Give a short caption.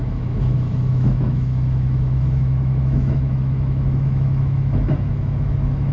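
Diesel train running along the line.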